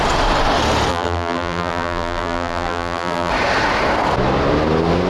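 Street traffic with a small car engine running at low speed as a roadster drives slowly past. About four seconds in, a car engine revs up, its pitch rising steadily.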